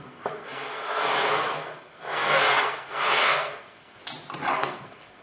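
Steel track clamp being slid along a T-track slot in an MDF board: three long scraping strokes, then a shorter one, with a few sharp knocks as it is set in place.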